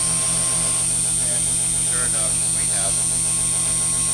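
Homemade CNC router running a cut: a loud, steady machine hum with a constant high whine.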